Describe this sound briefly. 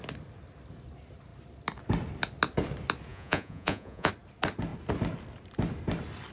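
A hammer striking metal on a drive shaft's universal joint: about twenty sharp knocks in uneven clusters, some ringing briefly.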